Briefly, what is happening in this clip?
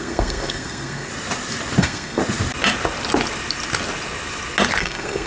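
Kitchen utensils clinking and tapping against dishes and bowls during meal preparation. Scattered single clinks are broken by a few short runs of quick, rapid clicks.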